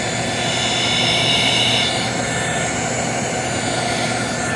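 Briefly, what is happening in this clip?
Electric heat gun running steadily, blowing hot air to shrink heat-shrink tubing over a freshly soldered power-cord wire joint. A steady blowing rush with a thin high tone.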